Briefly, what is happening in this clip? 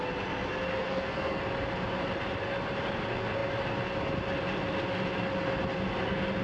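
Passenger train running at speed, heard from a carriage window while passing close alongside a freight train of tank cars: a steady rolling rumble and rattle of wheels and cars.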